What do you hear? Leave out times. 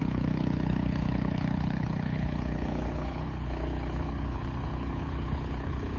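MachPro MP-S300 tracked mini skid steer loader's engine running as the machine is driven and its bucket raised.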